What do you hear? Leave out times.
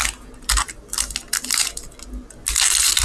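Trading cards and a clear plastic card sleeve being handled: a few short bursts of plastic crinkling and card rustling.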